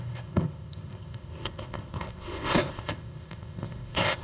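Scattered light taps and clicks from handling a cardboard box, with one sharp tap a little under three seconds in and a few more near the end.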